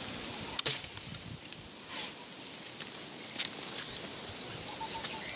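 A single sharp crack about half a second in, followed by scattered smaller snaps and rustles as of dry grass and vegetation.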